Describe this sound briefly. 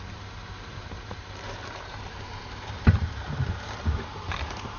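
A plastic packet crinkling and rustling as sugar is poured from it into a plastic funnel, with the grains running through and a few sharp knocks from handling.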